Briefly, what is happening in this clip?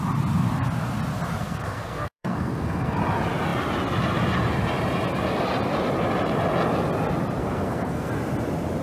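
BAE Hawk T1 jets of the Red Arrows flying past low, a loud jet noise that swells as they come over.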